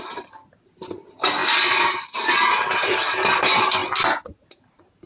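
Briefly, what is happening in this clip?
A drink can clattering and scraping across a ceramic tile floor as a West Highland White Terrier puppy bites, pushes and rolls it, in bursts with short pauses between.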